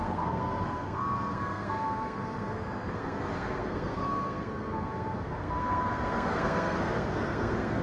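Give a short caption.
Steady road traffic noise from the street beside the platform, with short high-pitched tones coming and going.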